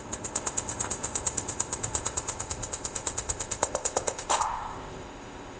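Rapid, even mechanical clicking, about a dozen clicks a second, that stops abruptly with a few soft knocks and one sharp hit about four seconds in, leaving a faint low hum.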